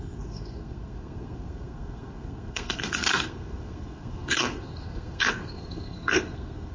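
Crunching bites into a stick of raw celery: a quick run of crackling snaps about two and a half seconds in, then single crunchy bites roughly once a second.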